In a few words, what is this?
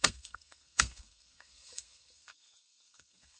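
wood chopping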